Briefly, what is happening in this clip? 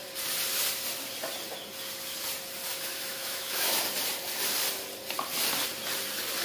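Thin plastic bags rustling and crinkling in irregular bursts as they are opened and filled with green chilies, over a faint steady hum.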